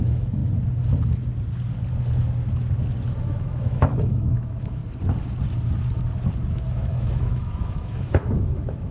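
A steady low rumble, with two sharp bangs from distant fireworks about four and eight seconds in.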